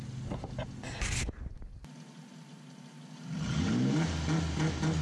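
Ford Ranger pickup engine running steadily. After a brief break about one and a half seconds in, it comes back louder, revving repeatedly with pitch rising about twice a second.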